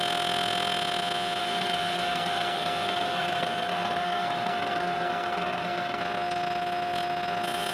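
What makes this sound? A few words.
metal lathe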